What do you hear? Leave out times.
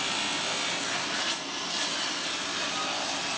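Worm-drive circular saw cutting repeated shallow kerfs across a timber beam to clear the waste of a dovetail joint. It saws steadily.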